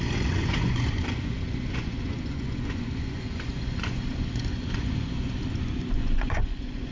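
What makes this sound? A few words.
motorcycle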